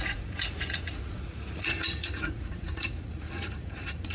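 Light metallic clinks and taps of steel parts being handled and set into a Ford F350 rear differential housing as the bearing caps are fitted, with a couple of sharper clinks about two seconds in, over a low steady hum.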